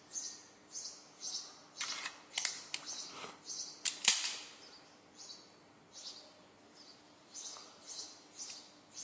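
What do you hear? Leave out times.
Metallic clicks and clacks of a Khyber Pass-made Tokarev TT-33 pistol being handled.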